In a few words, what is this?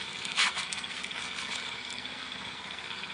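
engine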